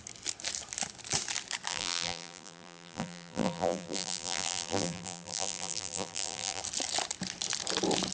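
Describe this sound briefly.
Clear plastic shrink wrap on a cardboard blind box being picked at and torn open by fingers.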